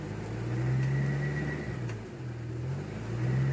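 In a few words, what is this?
van engine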